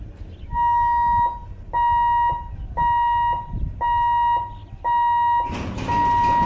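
Level-crossing boom barrier's electric warning hooter beeping six times, about once a second, at one steady high pitch, sounding while the barrier lowers to close the road for an approaching train.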